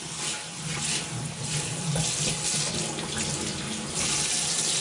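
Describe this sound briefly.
Water spraying from a kitchen faucet's pull-down sprayer onto a metal baking pan in a stainless steel sink, rinsing it.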